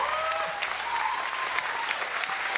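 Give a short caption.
Audience applauding.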